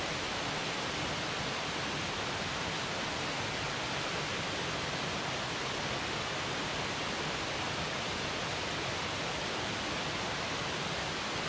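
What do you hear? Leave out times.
Water of the Bâlea waterfall, a tall stepped cascade, rushing steadily down the rocks as an even hiss.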